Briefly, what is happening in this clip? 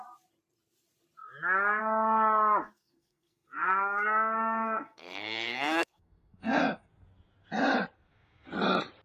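An animal calling over and over: about twenty short, pitched calls in a row.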